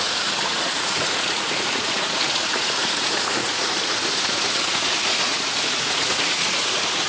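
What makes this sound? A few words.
waterfall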